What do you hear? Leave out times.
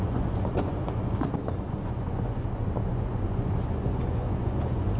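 A steady low hum under constant background noise.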